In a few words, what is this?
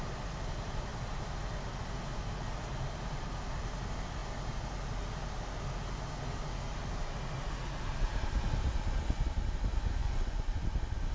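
car air conditioning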